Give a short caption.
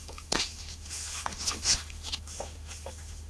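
Wooden spatula mixing raw marinated chicken pieces through thick onion-tomato masala in a clay pot: irregular wet squelching and scraping.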